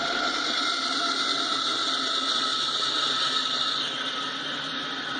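Double-stack intermodal freight train rolling past at close range: a steady rush of wheels on rail, with a high whine that slowly drops in pitch.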